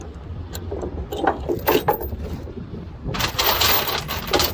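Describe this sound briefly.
Steel tie-down chains clinking and rattling as they are handled on a trailer deck, with runs of mechanical clicking from a ratchet chain binder being worked to tighten the chain.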